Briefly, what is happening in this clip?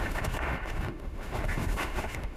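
Chef's knife slicing cooked flank steak on a cutting board.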